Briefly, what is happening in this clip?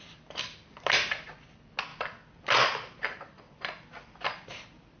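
Hard plastic pieces of a Trixie Flip Board dog treat puzzle clicking and knocking as a Yorkshire terrier noses at its lids, cones and levers to get at treats.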